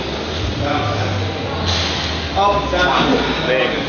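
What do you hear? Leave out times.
Indistinct voices over a steady low hum, with two short, louder vocal sounds.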